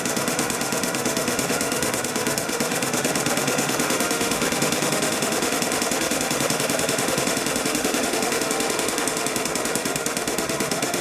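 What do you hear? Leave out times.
Small model Atkinson cycle gas engine running steadily on spark ignition, a fast even firing beat with mechanical clatter from its valves and linkage.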